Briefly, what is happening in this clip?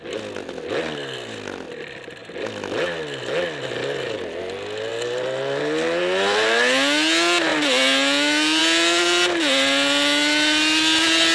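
Yamaha RZ350's two-stroke parallel-twin engine under way.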